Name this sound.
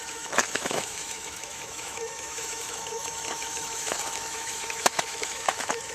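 RC car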